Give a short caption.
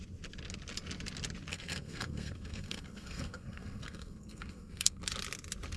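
Utensil stirring and scraping thick chili mac with meat in a small pan on a Jetboil camp stove: irregular scrapes and clinks.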